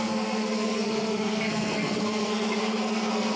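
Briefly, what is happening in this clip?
Electric motors and propellers of a DSI Painted Eagle VTOL quadplane humming steadily as it hovers in flight on its lift rotors.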